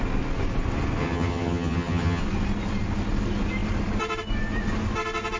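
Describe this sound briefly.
Intercity bus engine running steadily under way, heard from inside the cab.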